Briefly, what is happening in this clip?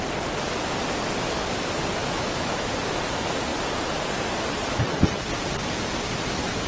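Steady hiss of an open microphone with no speech, broken by a few brief knocks.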